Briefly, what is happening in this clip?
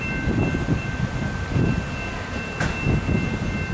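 Grade-crossing warning bell ringing steadily over the low rumble of a slow-moving freight train.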